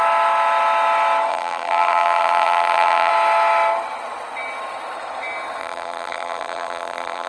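Sound decoder in an HO-scale Southern Pacific GP38-2 diesel model sounding two long horn blasts, the railroad signal to proceed. After the horn, its diesel engine sound runs on more quietly with a faint ping repeating about once a second.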